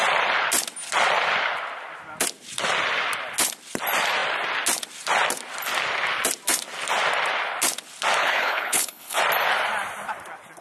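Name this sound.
rifle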